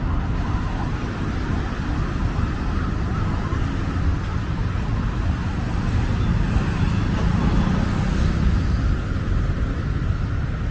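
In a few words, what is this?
siren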